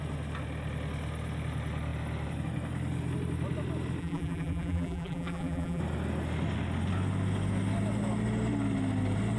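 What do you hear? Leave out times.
Diesel engine of a JCB backhoe loader running steadily.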